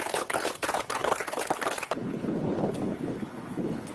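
A small group clapping, a dense run of sharp claps that cuts off suddenly about two seconds in. After it comes street traffic noise with wind on the microphone.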